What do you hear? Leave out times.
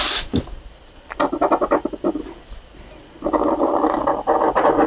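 Fine-tip pigment ink pen nib scratching over watercolour paper as an outline is drawn: faint runs of quick short strokes with brief pauses between them.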